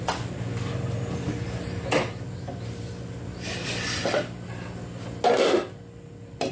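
Cookware clinking: a few sharp metal knocks as a glass pot lid with a steel rim is handled and set onto a stainless-steel cooking pot, the loudest about five and a half seconds in. A steady low hum runs underneath.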